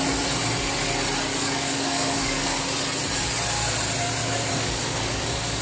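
Engine running steadily, a continuous low drone with a hum.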